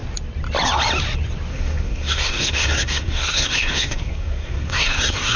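Baitcasting reel being worked while a hooked fish is fought: several short rasping bursts, about half a second in, in the middle and near the end.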